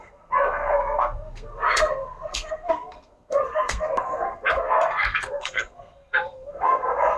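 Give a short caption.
Repeated sharp chops of a blade cutting into a green coconut to open it. Over them, a dog barks and whines in long runs.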